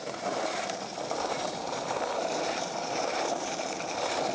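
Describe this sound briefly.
Skateboard wheels rolling over rough asphalt, a steady rolling rumble.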